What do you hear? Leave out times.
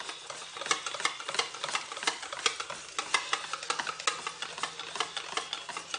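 Wire whisk beating thick martabak manis batter in a stainless steel bowl.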